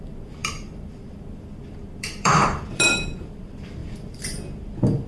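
Several separate clinks of a spoon, bowls and bangles against a glass mixing bowl as ghee is spooned into flour and rubbed in by hand, the loudest about halfway through.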